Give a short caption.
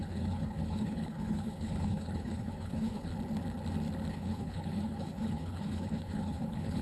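Steady low rumble of a vehicle moving at speed, picked up by an action camera mounted on it, with no change in pitch or level.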